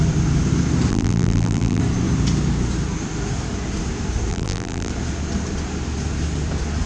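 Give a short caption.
Street traffic.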